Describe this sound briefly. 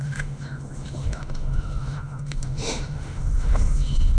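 Handling noise and low wind rumble on the microphone while a small bass is held.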